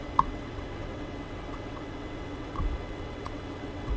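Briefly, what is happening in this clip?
A lock pick working the pins of a metal ZX5J lock: a handful of small, scattered metallic clicks.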